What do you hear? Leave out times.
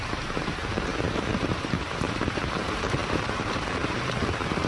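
Heavy rain falling steadily on a paved lane and surrounding plants, an even hiss.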